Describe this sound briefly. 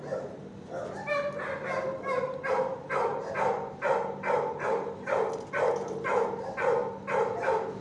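Dogs in an animal shelter's kennels barking repeatedly.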